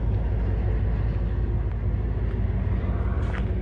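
Steady low rumble of outdoor background noise, with a faint click about three and a half seconds in.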